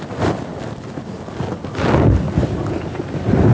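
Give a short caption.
Rustling and irregular low thumps of handling noise close to the microphone.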